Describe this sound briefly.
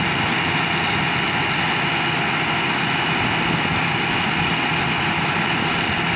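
Diesel engine of a large John Deere farm tractor idling steadily.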